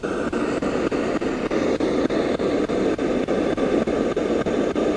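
Spirit box sweeping through radio frequencies: a steady hiss of static, chopped into short even steps several times a second.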